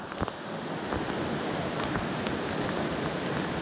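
Heavy rain pouring onto the surface of a stream pool: a steady hiss of falling rain with scattered sharper drop taps.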